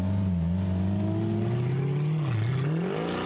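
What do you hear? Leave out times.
Mercedes-Benz C63 AMG V8s accelerating hard away from a standstill, the engine note climbing in rising sweeps through the gears and dropping as they pull off. This happens in separate passes, the third another sports car's engine climbing hard.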